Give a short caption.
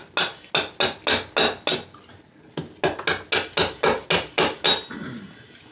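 Wooden club repeatedly striking the back of an axe set into a silver birch blank, batoning the blade down through the wood.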